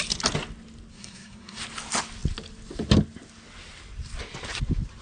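Scattered soft knocks and handling noises as wet redfish fillet pieces are handled on a plastic table and dropped into a bowl, with a faint steady hum underneath for most of it.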